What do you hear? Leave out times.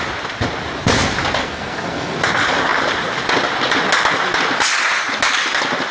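Distant gunfire: a run of irregular shots.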